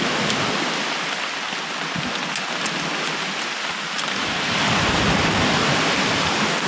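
Pacific Ocean surf washing ashore: a steady rush of noise that swells louder for a couple of seconds about four and a half seconds in. A single sharp click sounds about two and a half seconds in.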